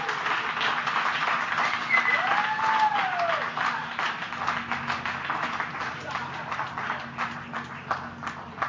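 A roomful of people applauding, with whoops and cheers rising over the clapping about one and a half to three and a half seconds in; the applause thins out toward the end.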